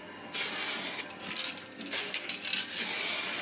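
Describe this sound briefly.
Aerosol can of adhesion promoter with a fan nozzle spraying in a run of short hissing bursts with brief gaps, laying a heavier coat over a first light one.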